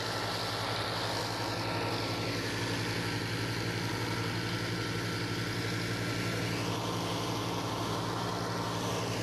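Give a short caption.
2010 Al-Ghazi tractor's diesel engine running steadily, driving a threshing machine, with the thresher's constant whirring hiss over the engine's low drone.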